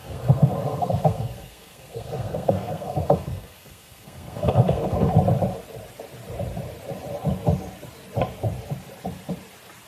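Stunt scooter wheels rolling over concrete ramps: a rumble that swells and fades with each pass, four times. Near the end come a few short knocks and one sharp clack.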